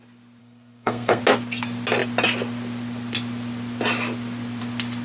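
A kitchen knife knocking on a plastic cutting board and clinking against a glass bowl as diced tomatoes are moved off the board into the bowl. A quick run of sharp taps starts about half a second in, the loudest among the first few, followed by scattered single knocks and short scrapes.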